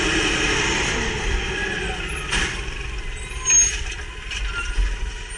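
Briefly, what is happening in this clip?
Natural-gas automated side-loader garbage truck working a curb stop: the engine running and revving, the hydraulic arm's pump whining up and down in pitch as it grabs and tips a cart, with a few sharp clanks of the cart and arm.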